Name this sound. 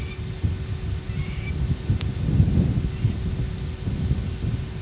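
bird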